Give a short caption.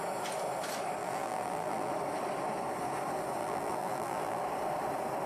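Propane-fired melting furnace burner running, a steady rushing noise without let-up.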